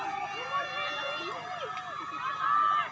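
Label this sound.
crowd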